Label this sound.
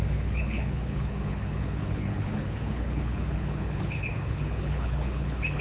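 birds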